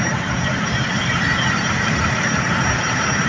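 Steady low engine rumble with street traffic noise, and a thin steady high-pitched tone over it.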